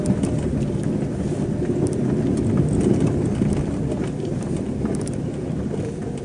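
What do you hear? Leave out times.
A vehicle's engine pulling steadily under load up a steep unpaved gravel road, heard from on board. Scattered short clicks and knocks from stones and rattles sound through it.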